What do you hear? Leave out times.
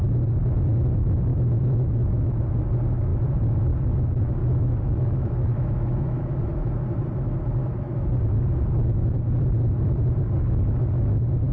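A steady, loud low rumble and hum from the outdoor nest-cam's audio.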